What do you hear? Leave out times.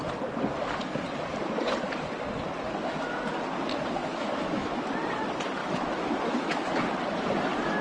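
Shallow rocky creek running steadily, with faint whining vocal noises from a person now and then.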